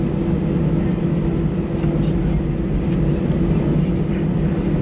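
Cabin noise inside an Airbus A320-family jet airliner taxiing: the engines running at low thrust, a steady rumble with a held low hum.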